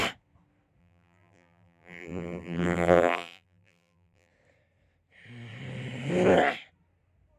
Witch Attack
Scary, Attack, Witch